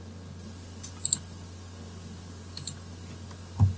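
Computer mouse clicks in the quiet: a quick pair about a second in and another pair near three seconds, over a faint steady hum. A louder low thump comes near the end.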